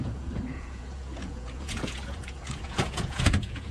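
A cluster of sharp knocks and clicks between about two and three and a half seconds in, from a fish and gear being handled on the metal deck of a small boat, over a steady low hum.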